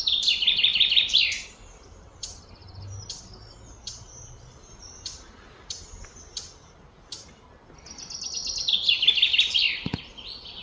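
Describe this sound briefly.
Birds singing.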